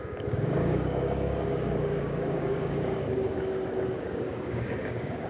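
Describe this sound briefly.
Suzuki cruiser motorcycle engine idling with a low pulsing beat.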